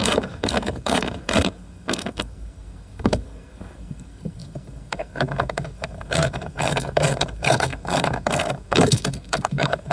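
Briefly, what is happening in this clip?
Ratcheting screwdriver driving in the mounting screws of a new HVAC blower motor.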